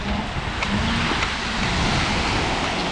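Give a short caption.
Wind buffeting the microphone with a steady low rumble, over the hiss of beach surf.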